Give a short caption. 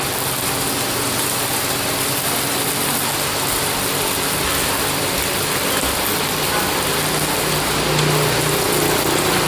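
Meat sizzling steadily on a sindad, a Lao tabletop grill-and-broth pan, with a low steady hum underneath.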